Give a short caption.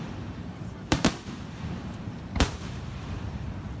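Aerial fireworks shells bursting.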